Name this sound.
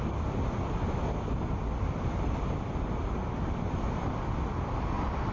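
road noise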